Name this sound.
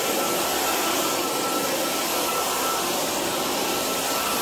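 leaf blower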